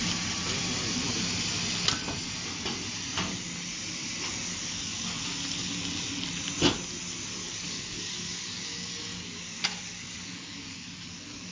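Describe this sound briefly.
GETRA spoon-wrapping machine running while it seals plastic spoons in film: a steady hiss over a low motor hum, with a few sharp clicks.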